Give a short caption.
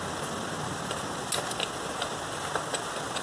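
A few faint, scattered clicks and taps of a small screw and metal bracket being fished by hand into place against the secondary air combination valve and engine block, over a steady low hiss.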